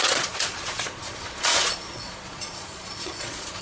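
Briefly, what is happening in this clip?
Wooden spatula stirring and scraping through a pan of sauce and wok noodles, with a few sharp knocks.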